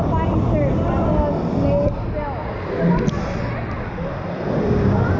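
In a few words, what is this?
water sloshing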